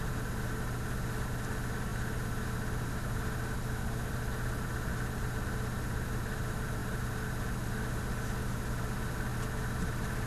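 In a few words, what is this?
hum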